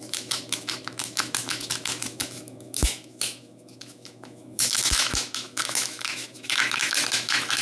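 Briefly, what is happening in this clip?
Foil wrapper of a Kinder Joy egg crinkling and tearing as it is handled and peeled off by hand, with a few sharp clicks.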